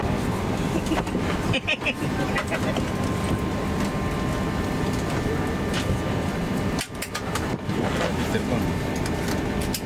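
Steady airliner cabin hum with passengers chatting in the background.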